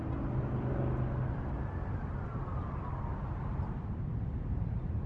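Steady rumble of distant road traffic, with a faint falling whine about one and a half seconds in.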